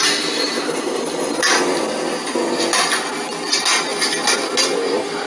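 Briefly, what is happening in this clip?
A series of light, irregular clicks and taps, about a dozen of them.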